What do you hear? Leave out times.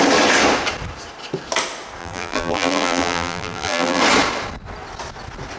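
Polaris Trail Boss 250's two-stroke engine being pull-started by hand on its recoil rope.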